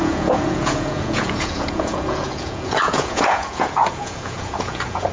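An animal giving several short, loud calls in quick succession about two and a half seconds in.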